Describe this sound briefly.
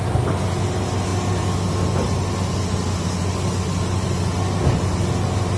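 Hitachi hydraulic excavator's diesel engine running steadily with a low, even drone while the machine swings.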